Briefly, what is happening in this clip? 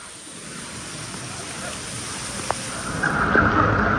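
Churning river water sloshing and splashing right at the microphone.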